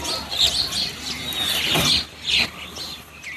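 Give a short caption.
Birds chirping and twittering, with a few faint knocks in between.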